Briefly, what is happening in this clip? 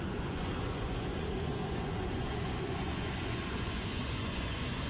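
BD-5J micro jet's Microturbo TRS-18 turbojet heard from inside the cockpit: a loud steady rush under a high turbine whine.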